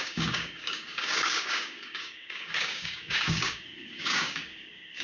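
A crinkly bag rustled and handled in a series of short bursts, with light knocks, while a fire is being laid in a fireplace.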